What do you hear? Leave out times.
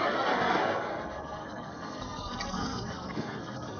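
Rushing outdoor street noise picked up by a phone microphone.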